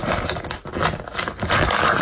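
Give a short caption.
Small plastic packets crinkling and tearing as miniature-toy blind packages are opened by hand.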